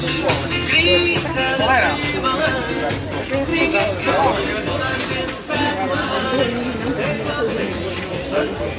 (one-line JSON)
{"title": "Largo Feira, Portugal - Feira de Vale de Açores", "date": "2021-08-05 07:09:00", "description": "Percorremos a feira de Vale de Açores e ouvem-se sons: a música, as conversas e tudo misturado num burburinho.", "latitude": "40.39", "longitude": "-8.24", "altitude": "113", "timezone": "Europe/Lisbon"}